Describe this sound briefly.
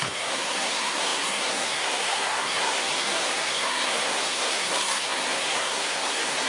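A steady, even rushing hiss that covers everything.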